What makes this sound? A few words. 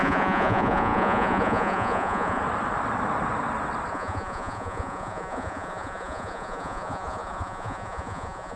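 RC airplane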